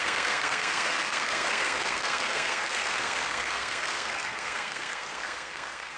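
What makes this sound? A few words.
audience applause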